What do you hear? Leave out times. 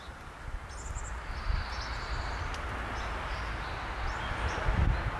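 Small songbirds giving short, high chirps and brief buzzy calls, scattered through.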